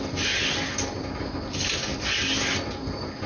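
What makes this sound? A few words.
vegetable peeling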